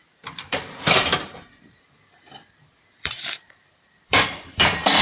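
Kitchen cupboard doors being opened and shut: a series of knocks and rattles, with one sharp click a little past three seconds in.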